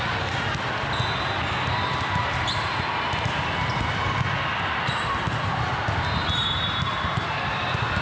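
Indoor basketball sounds: a ball bouncing on a hard court over a steady din, with short high squeaks scattered through.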